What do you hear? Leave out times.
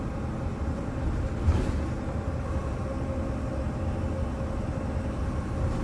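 MAN NL202 bus's diesel engine running with its ZF gearbox, heard from inside the cabin.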